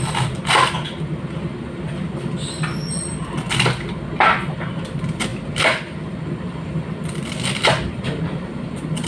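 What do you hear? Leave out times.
Chef's knife cutting through a head of cabbage and striking the cutting board.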